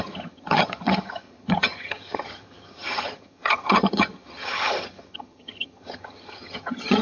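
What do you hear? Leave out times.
Irregular crunches and knocks with a few short hissing scrapes.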